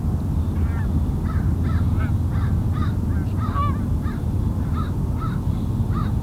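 Flock of Canada geese honking in flight: a run of short, repeated honks from about half a second in until near the end, over a steady low rumble.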